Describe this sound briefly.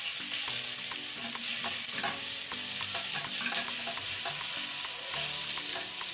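Chopped red onions sizzling in hot oil in a pot, stirred with a silicone spatula that scrapes and taps against the pot now and then.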